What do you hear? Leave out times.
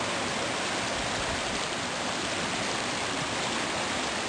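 A mountain stream rushing over rocks, a steady, even rush of water.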